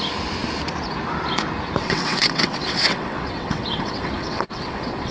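Steady wind noise in the open, with a few sharp clicks, the loudest about four and a half seconds in, and faint high chirps.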